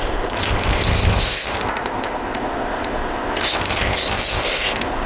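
Spinning fishing reel whirring and clicking in two spells of about a second and a half each, with a few single clicks between, while a hooked fish is being played.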